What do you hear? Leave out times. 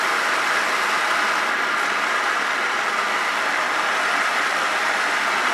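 MAP-gas torch burning steadily with a constant rushing hiss, its flame aimed into a small fire-brick furnace to heat a steel blade guide red-hot for hardening.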